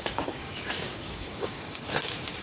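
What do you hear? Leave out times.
Insects drone steadily at a constant high pitch. Scattered sharp clicks and snaps come from fruit being pulled off the branches by hand.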